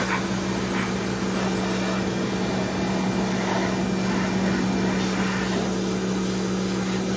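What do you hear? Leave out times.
Pressure washer running steadily with a constant hum, its water jet spraying against a lawn mower's deck and engine.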